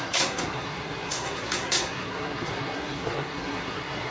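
A few faint, light clicks and taps in the first two seconds over a low, steady room hiss, with only the hiss after that.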